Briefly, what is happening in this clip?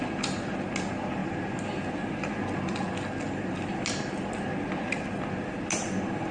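A fried chicken wing being torn apart by hand and chewed: scattered small clicks and crackles over a steady faint hiss.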